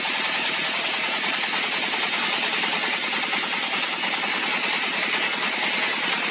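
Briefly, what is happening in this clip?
Trailer-mounted OSCAR band sawmill running steadily at full noise, its band blade cutting through a log.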